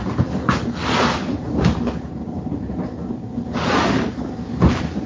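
Whirlpool dishwasher in its main wash: water spraying and sloshing inside the tub in irregular swooshes over a steady low hum of the wash pump, with a few knocks, the loudest about four and a half seconds in.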